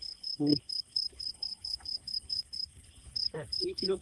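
A cricket chirping steadily, a high chirp repeated about four times a second.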